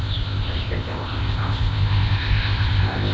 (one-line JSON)
{"title": "津沙村, Nangan Township - Small village", "date": "2014-10-14 12:54:00", "description": "Small village, Ancient settlement, Birdsong, Traffic Sound, Sound of the waves", "latitude": "26.15", "longitude": "119.91", "altitude": "16", "timezone": "Asia/Taipei"}